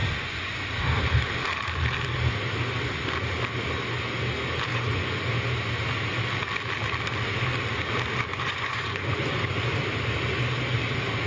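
Car wash machinery running, a steady low rumble with a constant rushing hiss.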